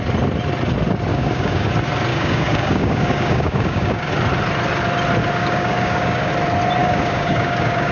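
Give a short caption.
Farm tractor engine running steadily under load while pulling a seed planter through dry soil.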